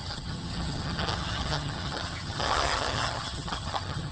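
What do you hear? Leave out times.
Wind buffeting the microphone while moving down a groomed ski slope.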